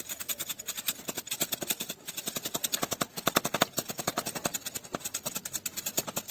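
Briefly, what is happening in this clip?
A cleaver chopping lemongrass on a thick round wooden chopping block.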